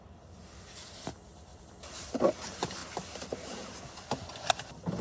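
A car seatbelt being drawn across and fastened, with clothing rustling and a few sharp clicks and knocks, the loudest near the end, over a low steady hum inside the car.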